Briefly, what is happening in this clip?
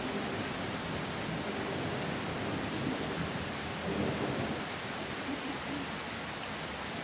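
Heavy thunderstorm rain pouring steadily.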